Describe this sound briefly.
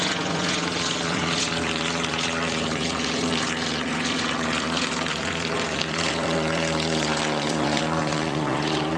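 Kolb Kolbra ultralight's engine and propeller running steadily as the plane taxis on the runway toward the listener.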